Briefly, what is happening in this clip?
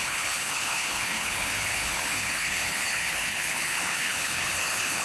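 Garden hose spray nozzle hissing steadily as it mists water over seedling trays.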